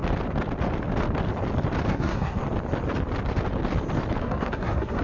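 Strong wind buffeting the microphone of a phone held out of a moving passenger train, over the train's steady running rumble.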